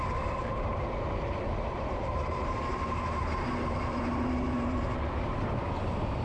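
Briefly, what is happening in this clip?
Steady ride noise from a Super73 ZX electric bike moving in city traffic: wind and road rumble with a constant whining tone.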